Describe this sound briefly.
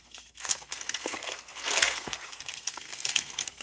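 Bookcloth and paper rustling and scraping as they are handled and smoothed down with a bone folder over a freshly glued book case, with scattered light taps.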